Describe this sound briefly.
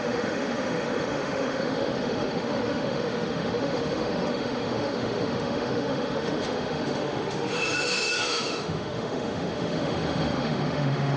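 Automated pipe-cutting machine running steadily as its torch head tracks a marked hole around a large steel pipe.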